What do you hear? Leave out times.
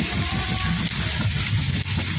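Banana lumpia deep-frying in a wok of hot oil: a steady sizzle with scattered small crackles and pops over a low rumble.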